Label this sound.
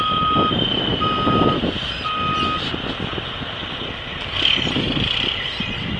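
backup alarm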